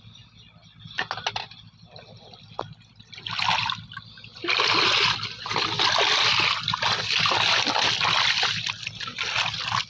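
Shallow muddy water splashing and sloshing around a person's legs as they wade out of it, loudest for about five seconds from the middle on; a sharp click shortly before.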